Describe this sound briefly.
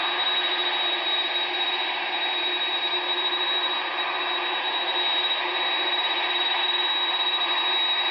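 Boeing 747-400F freighter's four jet engines running at taxi power: a steady jet whine with a high, constant fan tone over it.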